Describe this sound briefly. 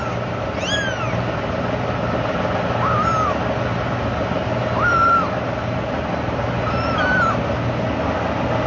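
Young kittens mewing.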